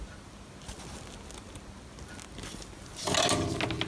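Soldering iron handpiece pulled out of its coiled steel-spring holder: a loud metallic scrape and rattle about three seconds in, the spring ringing on for about a second, with a few light clicks after.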